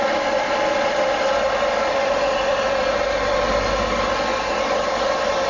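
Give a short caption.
Handheld hair dryer running steadily: an even blowing hiss with a steady motor whine of several held tones.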